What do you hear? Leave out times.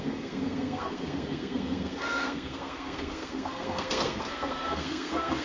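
Bambu Lab A1 3D printer running a print: its stepper motors whine in short steady tones that jump from pitch to pitch as the print head and bed change speed and direction. There is a low steady hum underneath and a few sharp clicks.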